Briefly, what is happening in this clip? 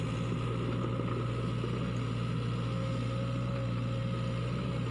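Sany SY55C mini excavator's diesel engine running steadily under working load while it digs, with a constant high whine above the engine note and a few faint clicks.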